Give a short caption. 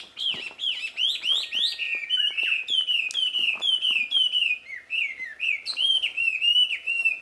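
Chinese hwamei (wambi) singing loudly.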